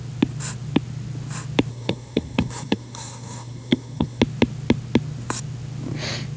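Apple Pencil tip tapping on an iPad's glass screen while handwriting letters: a string of sharp, irregular clicks over a steady low hum.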